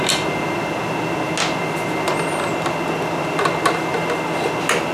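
Sharp plastic clicks and taps from an old BMW E28 VDO instrument cluster being handled and its housing pried apart, about five clicks at irregular intervals.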